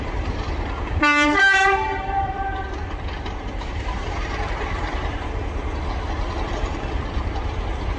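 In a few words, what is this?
train horn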